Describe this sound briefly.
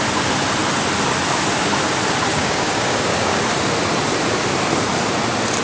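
Steady rushing of a waterfall, an even hiss of falling water that holds unchanged throughout.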